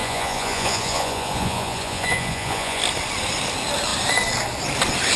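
Steady rushing of wind on the microphone, with two brief faint high beeps about two seconds apart.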